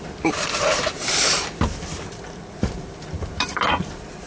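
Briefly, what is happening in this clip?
Kitchen knife cutting kabocha squash and raw pork on a wooden cutting board.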